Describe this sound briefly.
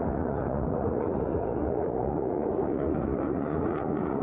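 An F-22 Raptor's twin Pratt & Whitney F119 turbofans run in afterburner during a display pass, giving loud, continuous jet noise.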